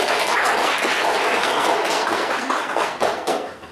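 Audience applauding, a dense crackle of many hands clapping that thins out and fades near the end.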